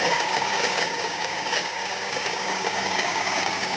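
Countertop electric blender running steadily at speed, grinding chilies, tomato, shallots, garlic and spices with oil into a wet spice paste.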